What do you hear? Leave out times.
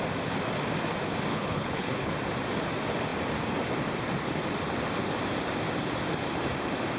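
Flood-swollen Credit River rushing through rapids and over a waterfall: a steady, loud wash of white water.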